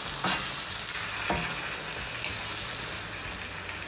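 Broccoli, courgette and spinach sizzling in oil in a wok as a wooden spoon stirs them. The steady hiss is broken a few times by short knocks of the spoon against the pan.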